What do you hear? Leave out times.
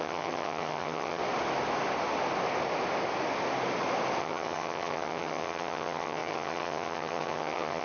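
River water rushing steadily over stones in a fast, shallow current.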